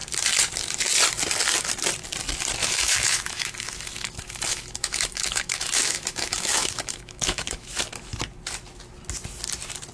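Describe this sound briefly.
Plastic wrapper of a trading-card pack crinkling and tearing as it is ripped open, with cards shuffled by hand, in an irregular run of rustles and crackles.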